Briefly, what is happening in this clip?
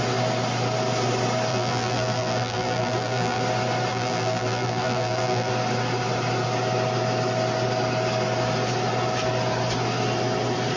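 Laser cutter running while it cuts a Kydex sheet: a steady machine hum with a thin, even whine.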